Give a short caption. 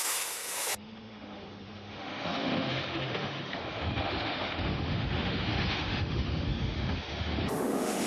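Wind buffeting the microphone over the rush of water along a sailboat's hull at sea.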